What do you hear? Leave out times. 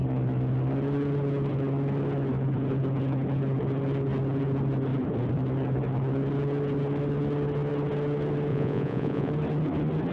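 Snowmobile engine accelerating.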